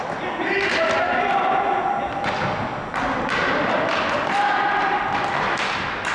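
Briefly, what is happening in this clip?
Ball hockey play on a gymnasium floor: repeated sharp cracks of sticks hitting the ball, echoing in the hall, with players shouting.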